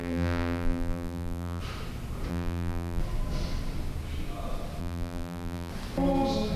small group choir chanting a morning ritual in a chapel of the catholic cloister
international soundmap : social ambiences/ listen to the people in & outdoor topographic field recordings
22 June 2009, 12:52